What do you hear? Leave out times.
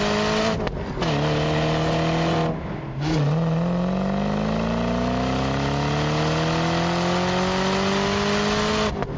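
A BMW 545i's 4.4-litre V8, a manual-gearbox car, accelerating hard.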